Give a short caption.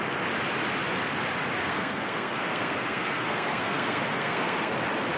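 Loud, steady wind noise buffeting the microphone while riding a motorcycle at road speed, an even rush with no letup.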